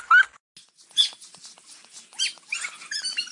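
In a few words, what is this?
dog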